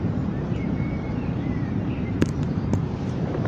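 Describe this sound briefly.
Outdoor ambience: a steady low rumble of wind on the microphone.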